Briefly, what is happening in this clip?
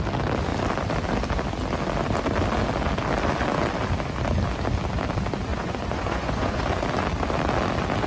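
Heavy rain falling steadily.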